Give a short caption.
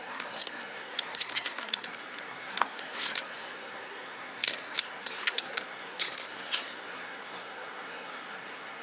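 Hard plastic parts of a Robots in Disguise Optimus Prime transforming toy clicking, knocking and rattling in scattered bursts as they are handled and folded, over a steady hiss.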